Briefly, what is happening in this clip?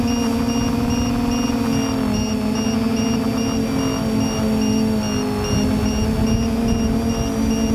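TBS Discovery quadcopter's brushless motors and propellers whining loudly and continuously, the pitch wavering up and down as the throttle changes, heard from the camera mounted on the quad, with a low rumble of wind underneath.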